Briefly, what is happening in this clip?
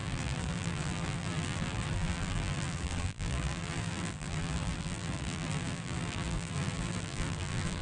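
Steady rain falling, an even hiss of drops on the ground and river, with a low rumble underneath.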